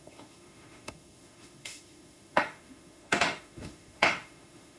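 Ranger Adirondack acrylic paint dabber being squirted and pounced onto paper: about six short, sharp splats and taps, most under a second apart, the loudest three in the middle.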